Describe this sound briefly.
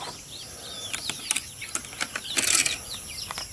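Young chickens in a wire pen flapping and scuffling.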